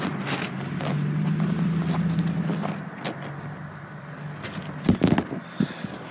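A phone being handled and jostled, with rustling and scraping over a low steady hum in the first half, then two sharp loud knocks about five seconds in as the phone tips over.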